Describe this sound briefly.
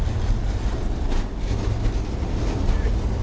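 Railbus running along the track, heard from inside the cabin: a steady low rumble with occasional knocks and rattles.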